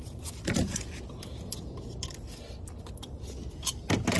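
Hand tools and metal parts clinking and knocking during hands-on work on a car engine: scattered light clicks, a knock about a second in, and a louder cluster of rattling knocks near the end.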